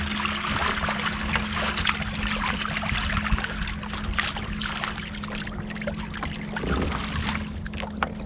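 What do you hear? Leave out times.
Water rushing and splashing along the hull of a fishing kayak moving at speed, about 4.7 mph.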